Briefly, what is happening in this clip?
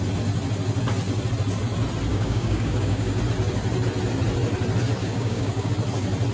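A steady, unbroken low mechanical hum over a constant noisy background, with a couple of faint ticks.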